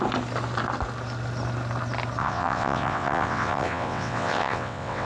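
Footsteps crunching on loose gravel, irregular and uneven, over a steady low hum.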